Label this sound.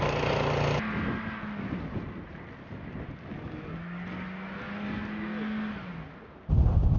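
snowblower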